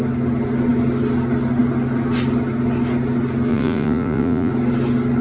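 A steady low hum throughout, with a few faint brushing strokes of a comb teasing hair around the middle.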